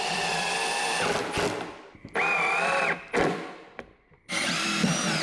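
Milwaukee M18 cordless drill driving screws into a wooden board: three runs of a steady motor whine, each about a second long, the middle one shortest.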